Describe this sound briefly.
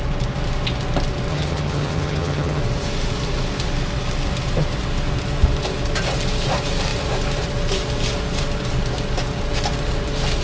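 Cooked rice sizzling and crackling as it toasts in a hot, oiled wok, stirred with a wooden spatula that scrapes and taps the pan.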